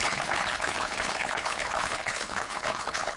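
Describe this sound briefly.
Audience applauding.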